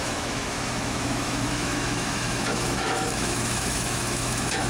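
Hot dogs sizzling on a grill grate, a steady hiss with a low hum underneath. A few short clicks come around the middle and again near the end.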